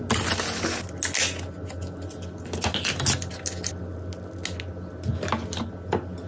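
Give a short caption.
Soft rustling and scattered clicks of a plastic bag, noodles and chopsticks against a plastic takeaway bowl.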